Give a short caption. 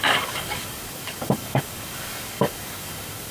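A few light, sharp clicks from small parts being handled.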